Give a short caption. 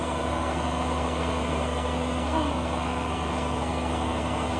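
Front-loader garbage truck's engine idling steadily, with a couple of brief knocks.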